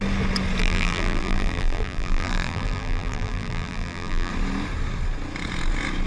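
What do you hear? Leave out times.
Sport quad (ATV) engine running hard, heard from on board, with the revs rising briefly a couple of times.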